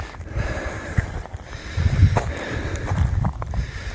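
Slow footsteps on the dry, cracked mud of a drained pond bed, a few soft steps about a second apart, over a low, uneven wind rumble on the microphone.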